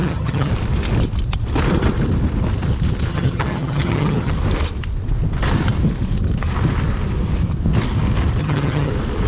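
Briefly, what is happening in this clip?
Giant Trance full-suspension mountain bike ridden fast down a dirt singletrack: a constant heavy rumble of wind buffeting the microphone and tyres rolling over dirt. Frequent sharp rattles and knocks from the bike over bumps run through it.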